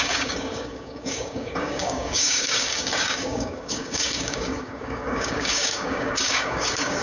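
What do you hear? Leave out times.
Hands breading raw flounder fillets on a paper sheet over a plate: paper rustling and dry mix brushed and patted onto the fish.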